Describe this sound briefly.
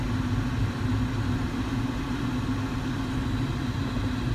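Steady airflow noise in a Duo Discus glider cockpit under aerotow, with the tow plane's engine drone running underneath.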